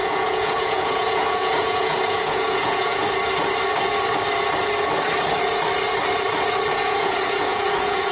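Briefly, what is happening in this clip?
Electric drum sewer snake running steadily, its motor spinning the steel cable down a sewer line as it chews through a blockage that the operator takes for tree roots. The hum and rattle hold steady.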